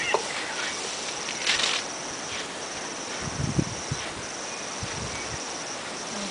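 Steady high chirring of insects with short gaps, over a few brief rustles and soft low thumps as an African elephant tears up grass with its trunk to feed.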